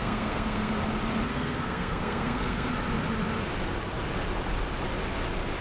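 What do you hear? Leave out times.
Nissan Patrol driving on the road, heard from inside the cabin: steady engine and road noise.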